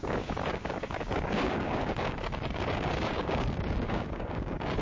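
Strong tropical-storm wind buffeting the microphone: a loud, uneven rumble and rush that swells and dips with the gusts.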